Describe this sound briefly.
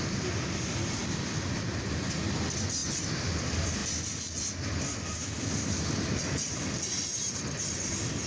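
Train of covered hopper cars rolling past, steel wheels clattering over the rail joints, with a steady high-pitched squeal from the wheels.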